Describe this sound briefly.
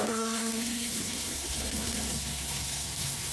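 Lamb cutlets and steak sizzling on aluminium foil on a barbecue hotplate: a steady hiss with small crackling pops.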